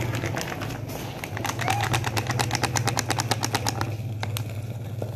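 Plastic packet of flour shaken and crinkled as flour is tipped into a bowl: a fast run of rustling ticks lasting a couple of seconds, over a steady low hum.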